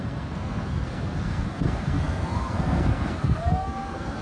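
Sea surge bursting up through a coastal limestone blowhole, with a heavy low boom about one and a half seconds in as a wave forces water and spray out of the hole. Underneath are steady surf and wind on the microphone.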